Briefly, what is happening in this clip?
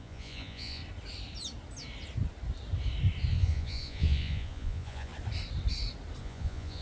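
Common starlings giving short, harsh, rasping calls again and again.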